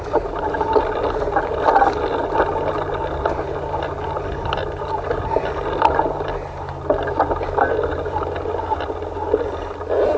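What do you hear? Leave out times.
Rough-trail ride heard from a handlebar-mounted camera.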